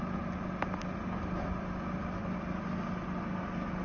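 Electric oven running with a steady low hum. Two faint ticks come about a second in.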